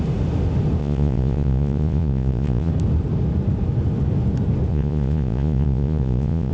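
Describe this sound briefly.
Steady low rumble of engine and airflow noise inside the cabin of an Airbus A380 on final approach.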